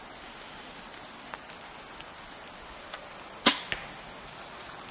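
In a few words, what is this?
bow shot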